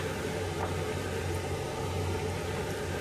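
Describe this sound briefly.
A few sharp clinks of a small jar and utensils against the rim of a simmering soup pan as seasoning is added.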